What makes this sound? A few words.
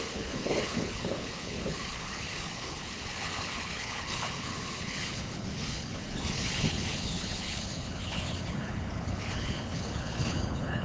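passenger train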